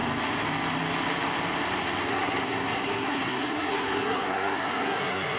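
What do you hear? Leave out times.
Pulling truck's engine at full throttle as a 1970s Ford F-series 4x4 drags a weight-transfer sled down a dirt track. The engine note shifts pitch several times during the pull.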